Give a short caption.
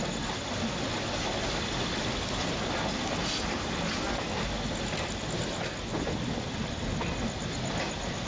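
Passenger train coaches running at low speed over pointwork and crossovers: a steady wheel-on-rail rumble with irregular clicks and knocks as the wheels cross rail joints and points. Heard from an open coach doorway.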